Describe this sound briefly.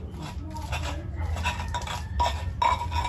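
A wooden or stone pestle (ulekan) grinding sambal in a flat mortar (cobek).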